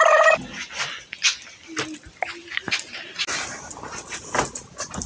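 A loud, high-pitched whine with a wavering edge that ends about half a second in. After it come faint rustles and small clicks.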